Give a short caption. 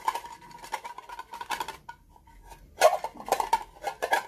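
A glass bowl capped with an openwork metal basket is shaken hard to mix the folded slips for a prize draw. Glass and metal clink and rattle together over a ringing note.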